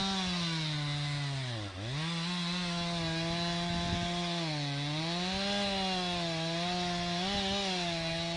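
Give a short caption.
Two-stroke chainsaw cutting wood at full throttle, its pitch sagging and recovering as the chain loads in the cut.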